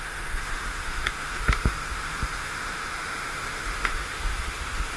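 Bicycle rolling along a paved path: low rumble and knocks as it jolts over the surface, under a steady hiss, with a few sharp ticks.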